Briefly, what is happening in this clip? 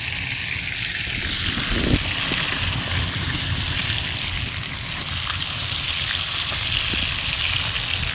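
Red rock cod fillets sizzling in butter in a cast-iron skillet over a wood fire.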